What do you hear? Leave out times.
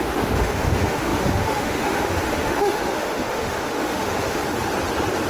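Waterfall's falling water: a steady, even rush with a low rumble underneath.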